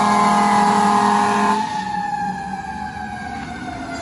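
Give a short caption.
A fire engine's diesel engine rumbles as it pulls out.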